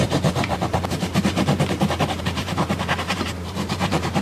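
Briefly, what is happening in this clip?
A knife sawing back and forth through a stack of white bread slices to cut off the crusts.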